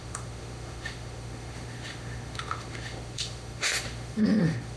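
Close-up mouth sounds of eating a spoonful of coconut-milk frozen dessert from a wooden spoon: scattered small lip and tongue clicks, a short loud smack of noise as the spoon goes into the mouth about four seconds in, then a brief low 'mm' hum falling in pitch.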